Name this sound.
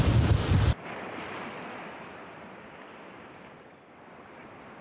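ocean waves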